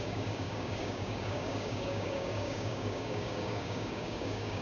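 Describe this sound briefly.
Live electroacoustic improvisation of field recordings and processed radio over loudspeakers.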